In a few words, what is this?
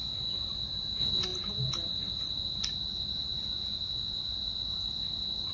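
insect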